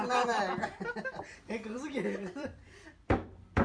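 Young men laughing and chattering, then two sharp smacks about half a second apart near the end: a plastic bottle swatted down on the losing player's head.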